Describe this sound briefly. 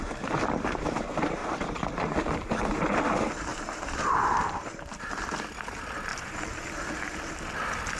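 Mountain bike riding down a rocky dirt trail: tyres rolling over stones, roots and leaves, with irregular rattles and knocks from the bike as it jolts over the bumps.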